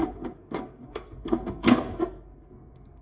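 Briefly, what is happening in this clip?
Plastic latches and casing of a Canon LBP6000 laser printer clicking and knocking as its side covers are worked open.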